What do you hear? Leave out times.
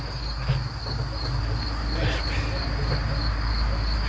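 Crickets chirping in a steady, evenly pulsing trill, over a low rumble.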